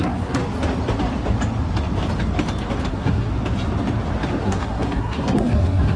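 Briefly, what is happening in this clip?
Cedar Point and Lake Erie Railroad steam train running, heard from aboard: a steady rumble with clicks from the track.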